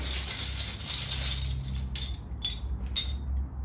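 Small plastic numbered draw tokens rattling and clicking together in a cloth bag as one is picked out, ending in a few separate sharp clicks.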